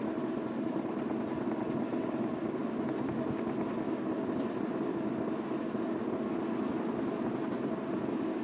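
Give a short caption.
Steady engine drone of the SLJ900/32 mobile bridge erecting machine's diesel power unit, running at a constant pitch.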